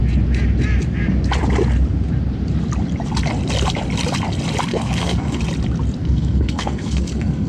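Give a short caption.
A knife scraping the scales off a small fish in short, repeated strokes.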